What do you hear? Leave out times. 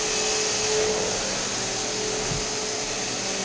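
Vacuum cleaner running steadily: an even rushing noise with a faint steady whine.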